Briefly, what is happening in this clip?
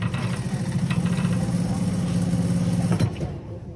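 A motor running steadily, with scattered clicks and knocks.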